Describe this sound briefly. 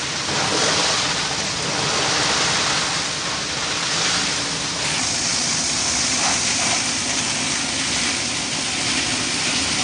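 PET bottle crushing machinery running: a steady rushing, grinding noise from a wet plastic-bottle crusher fed with bottles and water, and a screw conveyor churning crushed flakes through water.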